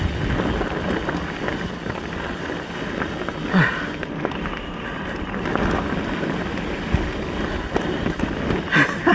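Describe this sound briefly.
Wind buffeting the microphone of a rider-mounted camera as a mountain bike descends a rough trail, with steady tyre and riding noise and scattered short knocks and rattles from the bike over bumps.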